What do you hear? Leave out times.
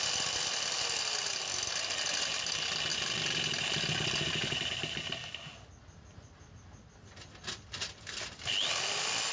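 Handheld electric drill running at speed, spinning an old water-pump motor that is working as a generator.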